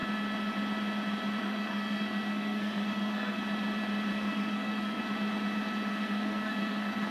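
A steady low hum with an even hiss and several constant high-pitched tones over it, unchanging throughout.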